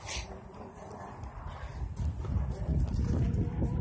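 Irregular low rumbling and knocking from a handheld phone's microphone being jostled and swung about while the holder walks, loudest near the end.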